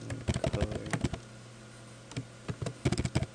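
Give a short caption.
Typing on a computer keyboard: irregular runs of keystrokes with pauses between them, over a low steady hum.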